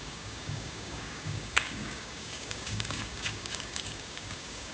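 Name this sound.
nail polish bottle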